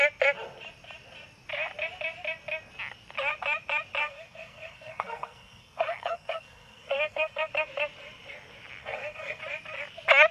青蛙ㄚ婆ㄟ家, Puli Township, Nantou County - A variety of frog sounds
A variety of frog sounds
Zoom H2n MS+XY
Puli Township, 桃米巷11-3號